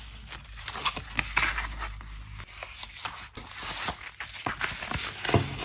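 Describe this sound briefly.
Paper handling: pages of small spiral-bound journals being turned and flipped by hand, rustling, with scattered sharp clicks.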